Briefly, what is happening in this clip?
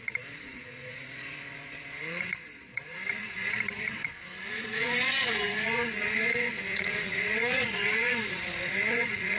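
Ski-Doo Freeride 800's two-stroke twin engine revving up and down as the snowmobile rides through snow, the pitch rising and falling constantly with the throttle.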